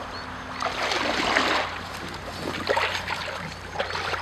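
Shallow water splashing and sloshing, with dry reeds rustling, as a muskrat trap with a catch is pulled up out of the water. The splashing is loudest for a moment between a half and one and a half seconds in.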